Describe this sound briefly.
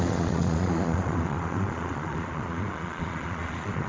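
Wind buffeting the microphone with a steady low rumble, over the hiss of surf washing up the sand.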